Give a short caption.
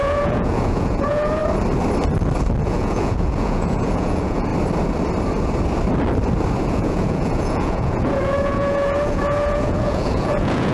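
Hurricane wind blowing hard and steadily.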